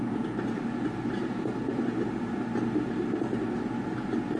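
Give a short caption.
Fireworks going off.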